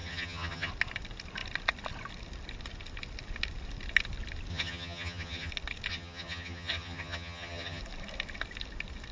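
Underwater sound picked up through a GoPro's waterproof housing: a steady low rumble of water movement with a dense scatter of small crackling clicks throughout.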